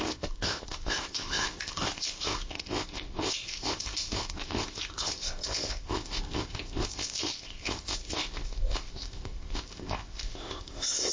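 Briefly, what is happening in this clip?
Close-miked crackling and crunching of a large whole prawn as its shell is pulled apart by hand and the meat is chewed, a dense run of crisp clicks with no pause.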